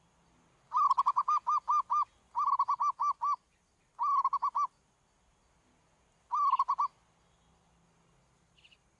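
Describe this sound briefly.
Zebra dove calling.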